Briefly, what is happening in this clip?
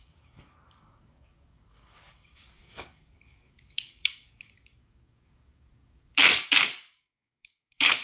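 GBLS GDR15 airsoft rifle's blowback action cycling.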